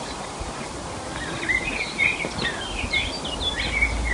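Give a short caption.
A small bird twittering faintly outdoors, a quick string of short high chirps over quiet background noise.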